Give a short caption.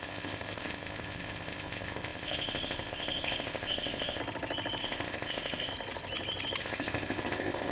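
Parkinson toy steam engine running: its single small cylinder and flywheel beat out a rapid, even chuffing and rattling.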